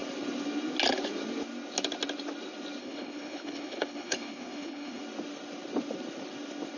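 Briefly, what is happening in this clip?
Hands in thin plastic disposable gloves spreading rice over a sheet of seaweed on a cutting board: soft crinkling and squishing, with a few sharp clicks.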